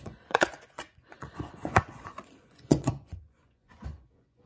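A few sharp clicks and crackles of a Hot Wheels blister card being handled, its plastic bubble and cardboard backing knocking and crinkling, the last click about three seconds in.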